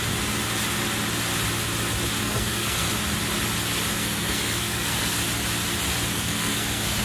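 Motorboat under way at speed: a steady engine drone with a continuous rush of wind and water.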